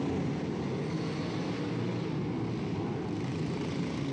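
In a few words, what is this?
lawn mower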